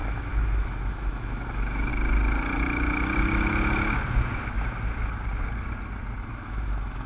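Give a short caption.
Dual-sport motorcycle engine running beneath the rider, its revs climbing and dropping several times as it is throttled along. Heavy wind rumble on the helmet-mounted microphone runs under it.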